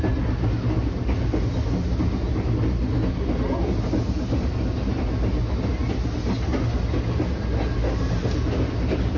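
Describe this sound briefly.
Steam locomotive No. 3025 running along the track, heard close up from its front running board: a loud, steady rumble and rattle of wheels and running gear on the rails.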